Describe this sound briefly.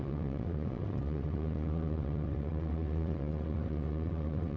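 Airbus A319 in its initial climb after takeoff, heard inside the cabin beside the wing: the IAE V2522-A5 turbofan running steadily with a deep rumble and several held tones over air noise.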